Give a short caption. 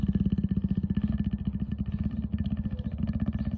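Leopard growling: a low, steady, pulsing rumble in long stretches, broken by brief pauses several times.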